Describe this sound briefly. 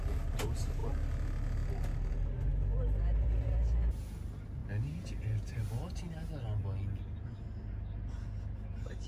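Low engine and road rumble inside a moving London black cab, heard from the back seat.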